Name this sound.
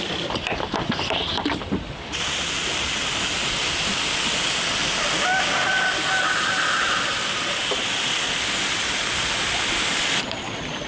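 garden sprayer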